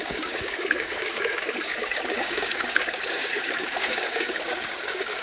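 Creek water running through a sluice box: a steady rippling, trickling flow. Right at the start a short hummed voice sound slides down in pitch and stops.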